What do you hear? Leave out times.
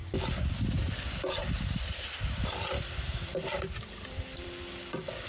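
Food sizzling as it fries in a hot pan while a utensil stirs and scrapes it, with several sharp clacks of the utensil against the pan.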